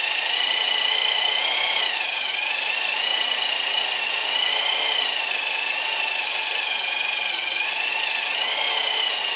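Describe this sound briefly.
Handheld electric drill driving a 1 3/4-inch bimetal hole saw through a metal frame plate, enlarging a hole.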